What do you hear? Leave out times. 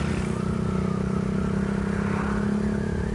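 Suzuki Satria FU FI's single-cylinder four-stroke engine running at a steady cruising speed, with wind rushing on the microphone.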